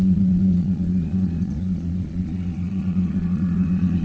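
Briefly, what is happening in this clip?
A steady low mechanical hum, as of a running motor, holding one pitch without change, over a low rumble.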